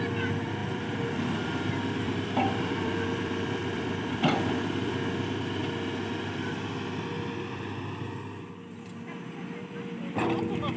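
Tata Hitachi Zaxis 210LCH hydraulic excavator's diesel engine running steadily under load as it digs and dumps soil, with a couple of short knocks from the bucket and arm. The engine eases off briefly shortly before the end, when voices come in.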